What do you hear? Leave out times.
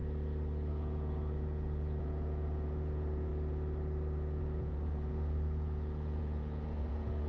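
Skid steer engine running at a steady speed, heard from inside the operator's cab.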